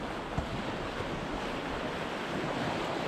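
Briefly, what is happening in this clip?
A kayak paddle splashing a few strokes in calmer river water.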